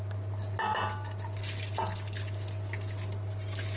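Two clinks against a stainless pot about one and two seconds in, the first ringing briefly, as grated cheese is tipped in, then a wire whisk stirring through the milk. A steady low hum runs underneath.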